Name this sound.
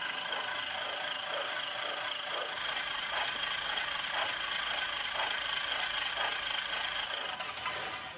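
aircraft engine starter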